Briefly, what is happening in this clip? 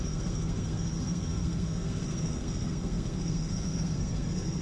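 Helicopter in flight heard from inside the cabin: a steady, loud drone of rotor and engine with a thin high whine over it.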